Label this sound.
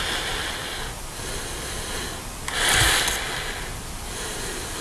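breathing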